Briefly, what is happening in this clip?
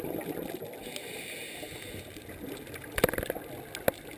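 Scuba diver breathing underwater through a regulator.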